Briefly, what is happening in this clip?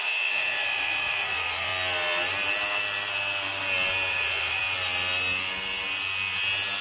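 Angle grinder with a thin cut-off disc cutting through steel: a steady high whine over a grinding rasp.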